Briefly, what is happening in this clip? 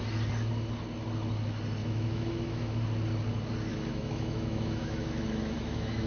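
RC stock buggy running laps on a grass and dirt track.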